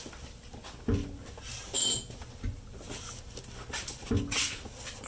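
A pry bar working the engine's crankshaft fore and aft at its front snout to check end play: two dull metal clunks about three seconds apart, with a ringing metal clink between them. The thrust bearing is wiped out, leaving about 23 thousandths of end play.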